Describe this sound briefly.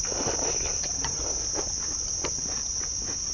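A steady, high-pitched insect drone, with repeated noodle slurping and clicks of chopsticks and spoons against stainless steel bowls.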